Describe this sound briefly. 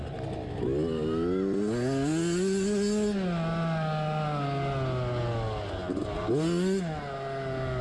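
Yamaha YZ65 single-cylinder two-stroke dirt bike engine, heard close up from the handlebars, revving up and down as the rider throttles on and off around the track. The pitch climbs and falls repeatedly.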